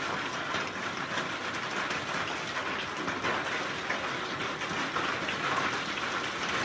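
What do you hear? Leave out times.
Hail and heavy rain falling together, a steady dense clatter of countless small stones and drops hitting the ground and surfaces.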